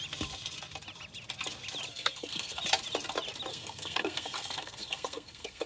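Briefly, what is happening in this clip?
A brood of ducklings peeping continuously.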